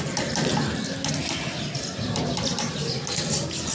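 Light, irregular clinks and clicks of a spoon against a steel plate while eating, a few a second.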